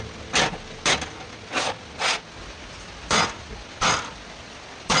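Hammer striking metal: about eight separate blows at uneven spacing, two of them softer near the middle.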